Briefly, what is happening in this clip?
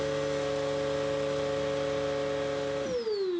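Electrolux Intensity upright vacuum cleaner running at full power while standing still, loud with a steady whine.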